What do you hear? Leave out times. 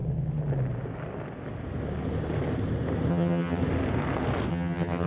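A vehicle's engine running under changing throttle, its pitch rising and falling several times, over a steady rush of wind and tyre noise.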